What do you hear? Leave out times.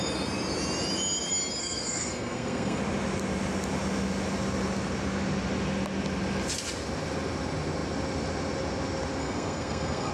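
Amtrak passenger train of double-deck Superliner cars passing close by, with a steady rumble of steel wheels on rail.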